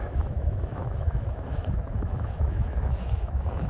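Wind buffeting the microphone outdoors, an uneven low rumble that rises and falls.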